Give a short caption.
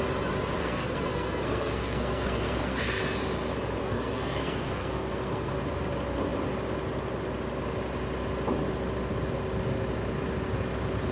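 Heavy logging trucks' diesel engines running steadily as loaded trucks pull away.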